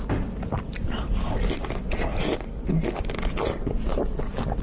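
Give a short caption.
Biting into and chewing ripe star fruit (carambola). There are crunchy bites at irregular intervals, with chewing between them.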